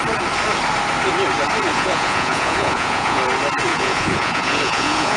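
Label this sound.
traffic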